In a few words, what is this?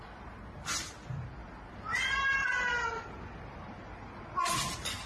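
cat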